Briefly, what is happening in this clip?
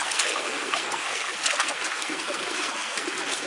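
Shallow stream running over rocks: a faint, steady rush and trickle of water.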